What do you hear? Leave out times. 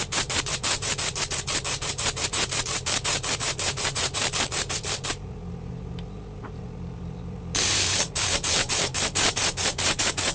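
Coconut shell pressed against a motor-driven sanding disc: a loud rasping grind that pulses rapidly, over the steady hum of the motor.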